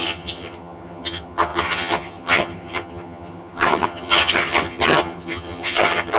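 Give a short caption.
Cardboard shipping box being opened by hand: packing tape slit and pulled, cardboard flaps bent open, and the card crackling, knocking and scraping in many short sharp sounds.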